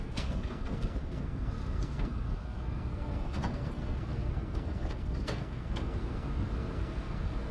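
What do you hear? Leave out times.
Komatsu PC220LC hydraulic excavator working: the diesel engine runs steadily while the hydraulic whine rises and falls as the boom and bucket move.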